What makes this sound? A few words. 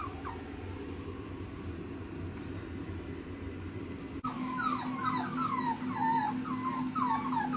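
puppy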